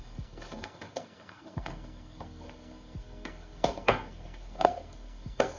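Kitchenware being handled: a scatter of small knocks and clinks, with four sharper knocks in the second half, over a faint steady low hum.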